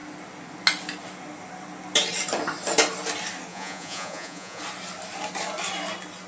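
A steel spoon clinks against a pan of milk about half a second in. Then a spatula stirs the milk, scraping and knocking against the pan in irregular strokes.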